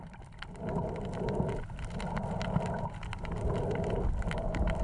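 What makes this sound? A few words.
underwater water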